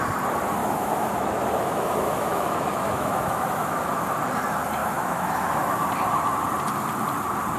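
Distant jet airliner at cruising altitude: a steady far-off rushing rumble that slowly swells and eases.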